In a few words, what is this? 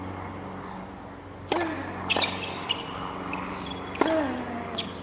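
tennis ball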